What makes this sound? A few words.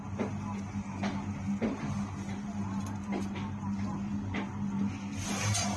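traffic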